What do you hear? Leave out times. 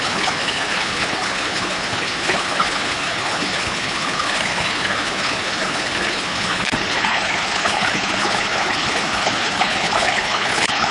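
Small rocky forest stream flowing and trickling steadily, with a few faint clicks.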